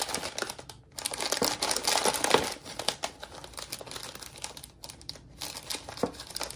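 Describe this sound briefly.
Thin clear plastic wrappers on packaged hotel toiletries crinkling as a hand rummages through them.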